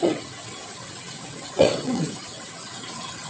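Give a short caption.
A person coughing several times in short bursts.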